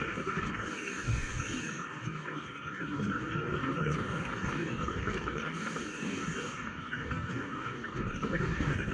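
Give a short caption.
Scuba diver's regulator breathing heard underwater.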